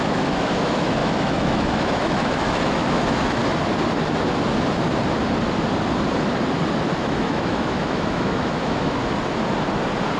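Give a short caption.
Ocean surf breaking on a sandy beach: a steady, even rush, with wind on the microphone.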